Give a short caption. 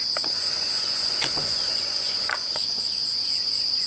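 Crickets trilling steadily in a continuous high chorus.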